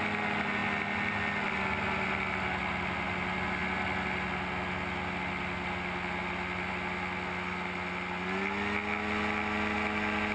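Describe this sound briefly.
Gyrocopter engine and propeller running steadily in flight.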